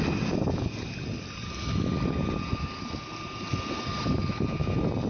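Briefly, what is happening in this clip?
Small outboard motor running steadily, driving a boat across open water.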